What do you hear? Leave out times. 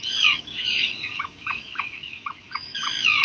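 Seabirds calling at a puffin burrow.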